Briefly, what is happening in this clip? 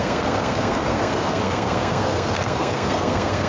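Creek water rushing steadily over a small rocky cascade, an even unbroken rush.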